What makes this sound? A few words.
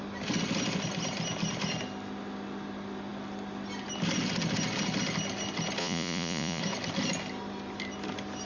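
sewing machine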